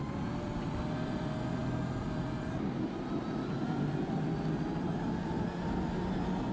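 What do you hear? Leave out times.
Sur Ron electric bike with a Track N Go snow track kit running over snow.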